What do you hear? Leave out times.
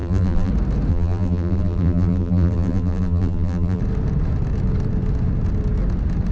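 Airbus A320 cabin noise while rolling on the runway after landing: a steady low rumble of wheels and airframe under the hum of the jet engines, whose tones drift slowly lower.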